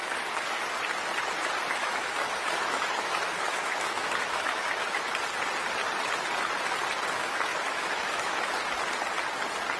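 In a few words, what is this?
applause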